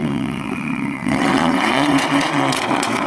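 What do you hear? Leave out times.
Several cars' engines revved from behind at the exhaust, one short clip after another. Each engine idles between quick blips, its pitch rising and falling with every rev, and the sound changes abruptly a few times as one car gives way to the next.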